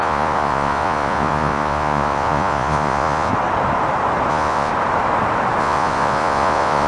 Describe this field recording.
At the entrance to the Neskuchny sad. I recorded what was happening around me. Mostly you can hear the sound of passing cars. The evening of January 27, 2020. The sound was recorded on a voice recorder.